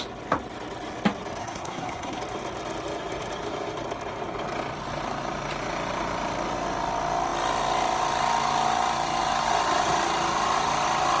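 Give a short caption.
Drill press running and boring into a pine block.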